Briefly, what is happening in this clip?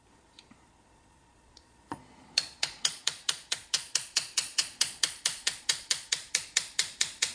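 Small hammer tapping an engraving chisel as it cuts a scroll line into a metal plate.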